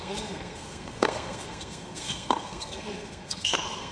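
Tennis rally on an indoor hard court: three racquet strikes on the ball about a second and a quarter apart, with a shoe squeak near the end over steady crowd noise.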